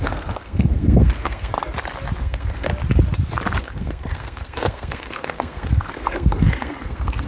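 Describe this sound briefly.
Footsteps crunching and scraping irregularly over loose, rough lava rock, with a low rumble of wind on the microphone underneath.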